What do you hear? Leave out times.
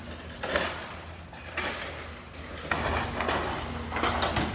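Cat long-reach excavator demolishing a wooden mill building: the machine's engine runs steadily underneath while timbers and sheet metal crack, scrape and crash as its grapple tears at the structure.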